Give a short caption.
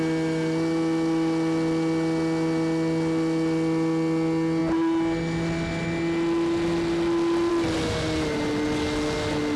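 Skywalker X-8 flying wing's motor and propeller, heard from the onboard camera.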